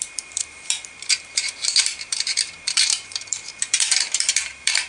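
Irregular metallic clicking and clinking as the Cooler Master TPC 812 tower heatsink, its thin fin stack and heatpipes, is handled and set into place over the CPU socket.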